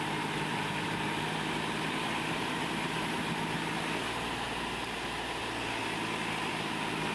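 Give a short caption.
New Holland 4710 4WD tractor's three-cylinder diesel engine running hard as it pulls a trolley loaded with river sand through soft sand. The engine note bends in pitch a few times.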